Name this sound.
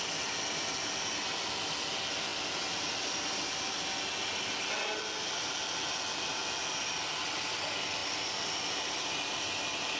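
CNC router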